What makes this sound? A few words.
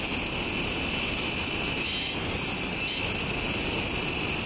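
insects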